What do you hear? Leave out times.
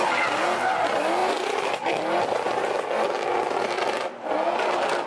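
Pontiac GTO's V8 revving hard during donuts, the revs climbing again and again in short rising pulls with brief drops between, over the squeal of spinning rear tyres.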